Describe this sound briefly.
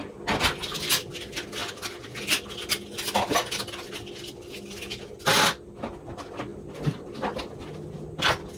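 Dish washing at a kitchen sink: scattered sharp clinks and knocks as washed dishes and utensils are handled and set down.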